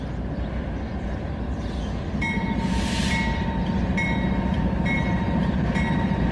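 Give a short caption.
Diesel freight locomotive approaching and passing, its engine rumble growing steadily louder.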